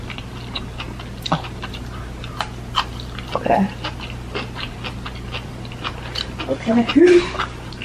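Close-miked chewing of food: soft wet mouth clicks and smacks coming irregularly, with a brief faint hum about three and a half seconds in and another near the end.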